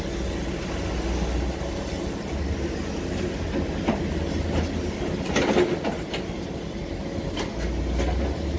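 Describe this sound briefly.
Heavy construction machinery running steadily, its engine a continuous rumble.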